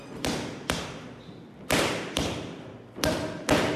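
Boxing gloves striking Rival pro focus mitts: three quick one-two combinations, each a pair of sharp smacks about half a second apart, with the pairs coming about every second and a half. Each smack has a short echoing tail.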